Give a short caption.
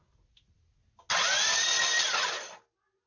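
Starter motor cranking a head-off Honda B21A1 engine with no timing belt, spinning freely without compression.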